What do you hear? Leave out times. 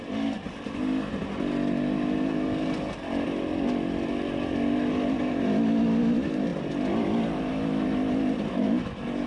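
Husqvarna TE300i two-stroke single-cylinder enduro motorcycle being ridden on a muddy trail. Its engine pitch rises and falls as the throttle is opened and closed.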